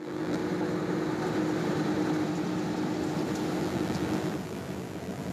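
Microwave oven running: a steady hum over fan noise. The hum drops out about three-quarters of the way through while the fan noise continues, a little quieter.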